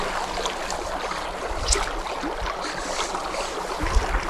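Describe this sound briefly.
Small spring creek running over shallow riffles: a steady rush of water.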